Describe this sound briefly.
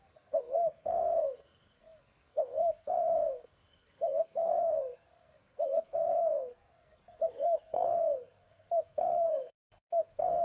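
Spotted dove cooing.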